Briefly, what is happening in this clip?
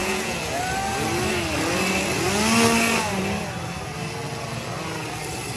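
Several small engines revving up and down over and over, each rev rising and falling in pitch and overlapping the others.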